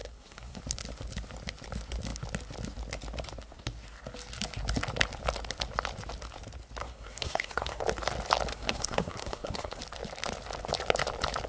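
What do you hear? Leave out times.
Silicone-coated balloon whisk beating egg yolk and strawberry syrup into creamed butter and sugar in a glass bowl. A steady wet squelching and swishing, with irregular light taps of the whisk against the glass.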